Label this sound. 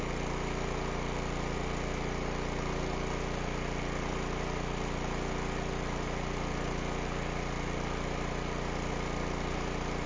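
small engine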